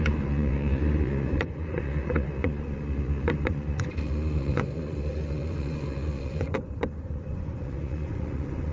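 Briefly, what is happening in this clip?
Bombardier Challenger business jet's twin rear-mounted turbofans at takeoff power.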